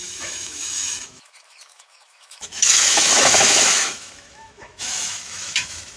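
Hot forged steel chopper blade being quenched in a tub of water: a sizzling hiss of steam with churning water. It is loudest for about a second and a half starting roughly two and a half seconds in, as the blade is swept through the water, with quieter hissing before and after.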